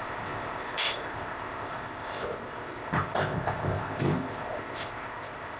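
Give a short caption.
A few sharp knocks and clatters of kitchen things being handled.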